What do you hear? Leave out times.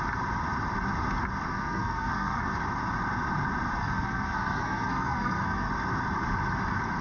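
Steady mechanical drone heard underwater, even and unbroken, with a hiss over it.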